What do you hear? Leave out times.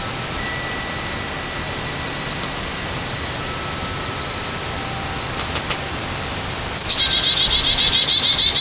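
Steady high-pitched chorus of crickets and other insects. Three louder buzzy calls cut in, each starting with a quick downward sweep.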